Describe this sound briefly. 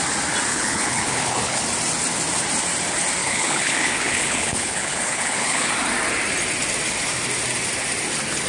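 Street traffic: cars passing along a road, with a steady hiss underneath and a few swells as vehicles go by.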